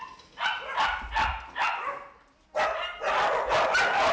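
Rescued stray dogs barking: four sharp barks in quick succession, then, a little under three seconds in, many dogs barking at once in a loud, continuous chorus.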